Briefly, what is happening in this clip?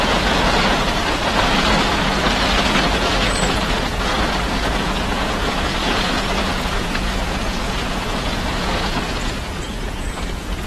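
Rain falling on a parked car's roof and windscreen, heard from inside the car.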